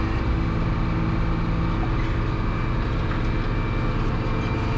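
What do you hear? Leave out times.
Steady drone of a sawmill's engine and hydraulic system running, with whining tones that come and go as the hydraulic log dogs are raised off the log.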